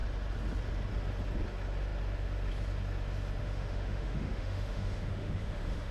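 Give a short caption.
Heavy dump truck's diesel engine running close by, a steady low rumble as the truck moves slowly.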